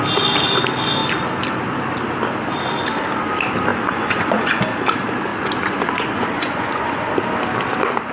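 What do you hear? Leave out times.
Wet eating sounds of rice and fish curry being mixed by hand on a steel plate and chewed: scattered squelches, smacks and small clicks over a steady background hiss.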